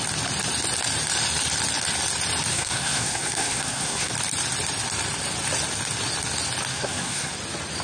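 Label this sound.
frying pan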